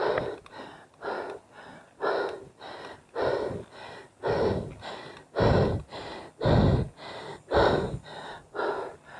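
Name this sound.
breathing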